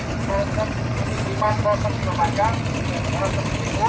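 Outdoor ambience with a steady low engine hum and faint, indistinct voices in the background.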